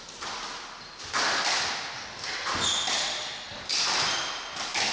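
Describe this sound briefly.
Squash rally.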